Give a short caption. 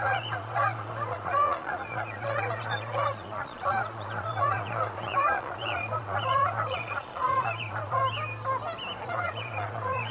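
A dense, continuous chorus of many short honking bird calls overlapping one another, typical of a flock of geese calling.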